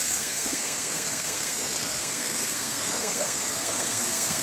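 A steady rush of moving water, an even hiss with no rhythm or pitch.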